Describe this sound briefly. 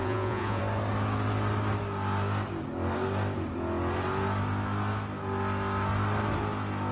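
Pickup truck engine held at high revs in a burnout, rear tyres spinning in the dirt.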